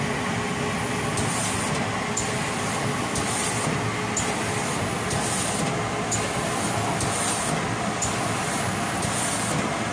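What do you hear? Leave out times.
Preferred Pack PP-5600 automatic L-bar sealer and shrink tunnel running: a steady machine hum and blower noise.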